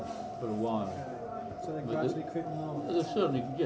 Saltholme Bird Sanctuary
A former industrial site converted into a bird sanctuary, Saltholme is surrounded by the landscape that inspired Ridley Scott's opening sequence of Blade Runner - active and disused chemical plants, ship breakers, and a nuclear power plant.